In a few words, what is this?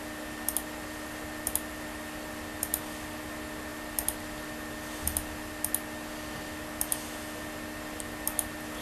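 computer mouse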